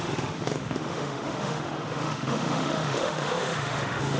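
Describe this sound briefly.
Enduro motorcycle engines revving up and down as the bikes ride a forest trail.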